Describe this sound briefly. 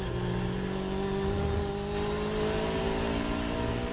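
Caterham Seven's Caterham-tuned Ford Duratec 2.0-litre four-cylinder engine at race pace, heard onboard over wind rush.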